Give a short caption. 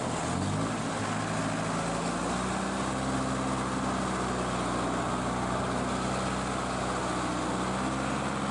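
Diesel engines of Escorts Hydra 14 mobile cranes running, their speed stepping up and down as they work.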